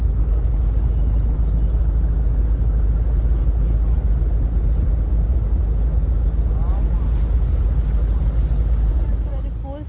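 Loud, steady rumble of wind buffeting the microphone over open water, mixed with the running engine of a wooden abra water taxi.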